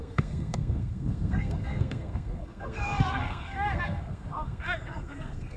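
Football players shouting to each other across the pitch, loudest about three seconds in, over a steady wind rumble on the microphone. Two sharp kicks of the ball sound within the first second.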